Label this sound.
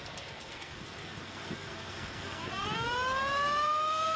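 siren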